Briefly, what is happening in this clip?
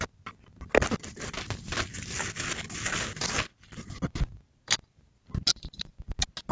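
Handling noises from cable and gear: scattered light clicks and taps.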